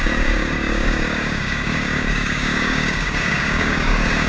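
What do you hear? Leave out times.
Honda CRF450's single-cylinder four-stroke engine running under load on a trail ride, revving up and down with the throttle, with a few sharp knocks as the bike goes over rough ground.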